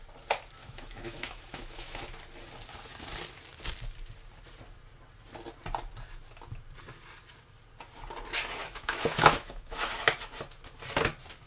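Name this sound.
plastic wrap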